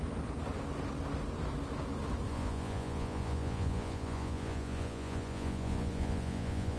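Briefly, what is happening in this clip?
Sternwheel paddleboat under way: the stern paddle wheel churning and splashing through the water over a steady low machinery hum, running evenly without a break.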